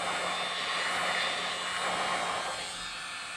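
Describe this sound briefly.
Heat gun blowing hot air steadily, with a faint motor hum, on the lower of its two heat settings, warming a phone's cracked glass to soften the adhesive beneath.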